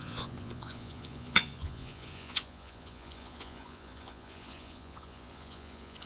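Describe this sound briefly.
A metal fork clinking and scraping on a ceramic plate as jerk chicken is picked off the bone by fork and fingers, with a few sharp clicks.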